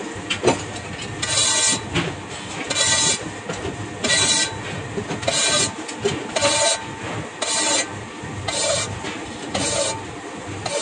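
The point of a pair of dividers scratching circles into the floor of an iron kadai: repeated rasping scrapes of metal on metal, about one a second, each lasting under a second.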